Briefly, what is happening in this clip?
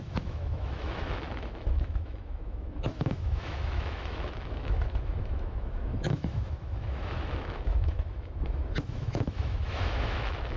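Aerial firework shells bursting in an irregular series of sharp bangs, some in quick clusters, over a continuous low rumble, with stretches of crackling between the bangs.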